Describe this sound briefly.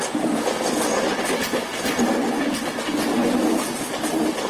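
Passenger train running past close by.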